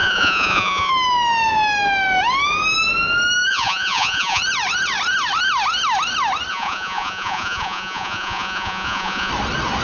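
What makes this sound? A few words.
siren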